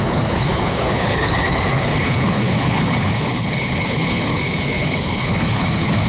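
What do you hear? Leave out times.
Jet engines of a Boeing 767 freighter running loud on the runway.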